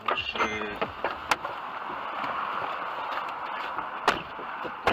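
Car door knocks and thuds, the two loudest near the end, over a steady rushing noise.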